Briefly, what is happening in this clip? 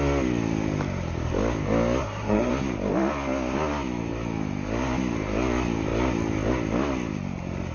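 Dirt bike engine going on and off the throttle.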